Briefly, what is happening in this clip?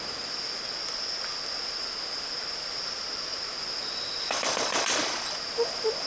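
Vogelkop bowerbird calling.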